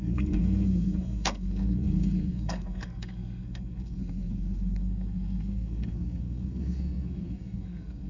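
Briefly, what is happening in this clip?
GMC Yukon's engine running at low speed, its pitch rising and falling as it crawls the trail, with several sharp knocks and rattles as the truck jolts over the rough ground.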